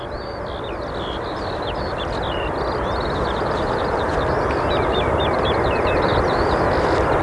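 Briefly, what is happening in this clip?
Boeing 777-200ER jet engines on final approach, a steady distant rushing rumble that grows louder as the airliner comes closer. Many short bird chirps sound over it throughout.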